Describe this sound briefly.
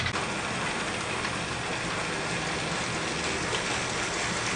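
HO-scale model trains running on the track: a steady rolling hiss of wheels on rail.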